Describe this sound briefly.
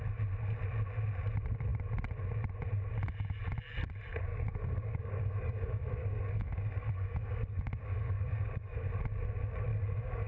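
Steady wind rush and low rumble on a bike-mounted action camera's microphone while a road bicycle rides at speed, mixed with the hum of the tyres on the road surface.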